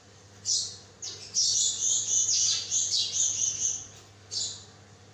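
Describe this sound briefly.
Small birds chirping and squawking in short high-pitched calls, some falling in pitch.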